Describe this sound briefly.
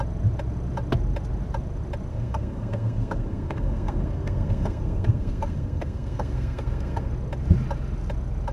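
Car's turn-signal indicator ticking steadily in the cabin, the left indicator set for a left turn at an intersection.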